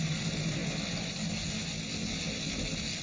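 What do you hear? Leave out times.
Car driving through a volcanic ash fall, heard from inside the cabin.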